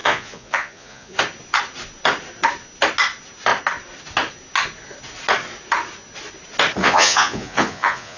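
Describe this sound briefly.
Table tennis rally.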